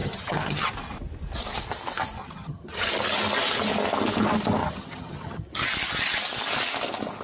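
A car tyre rolling over and crushing small hard objects, heard as short separate takes. First come sharp cracks and snaps from a bundled stack of coloured pencils. Then comes a dense crackling rattle as cups of hard-shelled candies burst and the candies scatter across pavement.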